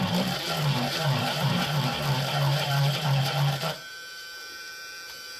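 Handheld electric nail file buzzing as its spinning bit sands a small spot on a wooden cabinet door, the buzz wavering unevenly. About four seconds in it drops to a quieter, steady hum.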